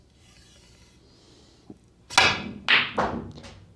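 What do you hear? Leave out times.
A light click of the cue tip striking the cue ball.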